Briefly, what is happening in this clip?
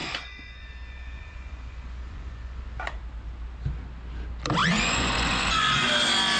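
Milwaukee circular saw cutting lumber in two runs.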